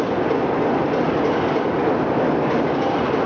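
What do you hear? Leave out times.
Train made up of 4-TC coaches with a Class 33 diesel and a Class 73 electro-diesel locomotive, running steadily along the track with a continuous rail and wheel running noise.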